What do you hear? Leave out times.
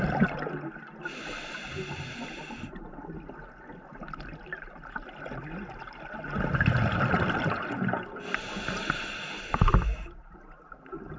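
Scuba diver breathing underwater through an open-circuit regulator.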